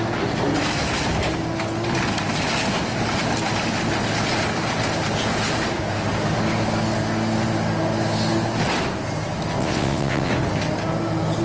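Case tracked excavator's diesel engine running steadily under load, with wood cracking and splintering now and then as its bucket tears into the barn's timbers.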